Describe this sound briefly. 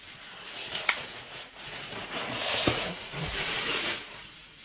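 Packaging being handled: cardboard sliding and thin plastic wrap rustling and crinkling as a boxed set is pulled out of its outer enclosure, with a few light knocks of cardboard against cardboard.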